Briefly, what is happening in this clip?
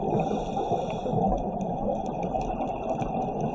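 Underwater ambience of a scuba dive: a steady watery hiss.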